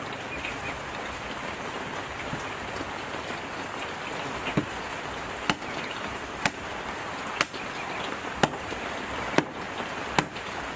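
A large knife chopping into a goat carcass on a wooden table, sharp strokes about once a second, eight times from about four and a half seconds in, over a steady hiss of rain.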